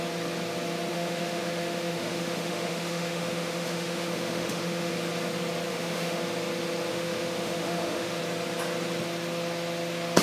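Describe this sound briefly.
Steady machine hum with a hiss under it, typical of a lampworking bench's motor or fan.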